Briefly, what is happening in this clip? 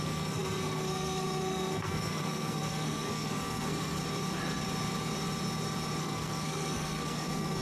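Hyd-Mech S-23A horizontal band saw running and feeding its blade down into steel rectangular tubing: a steady low hum from the drive and hydraulics.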